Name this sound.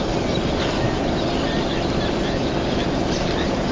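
insect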